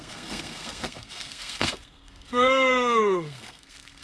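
Cardboard box flaps and plastic-wrapped clothing rustling and crinkling as a box is unpacked by hand, with one sharp tap just before the middle. About two and a half seconds in, a man gives a long drawn-out exclamation that slides down in pitch.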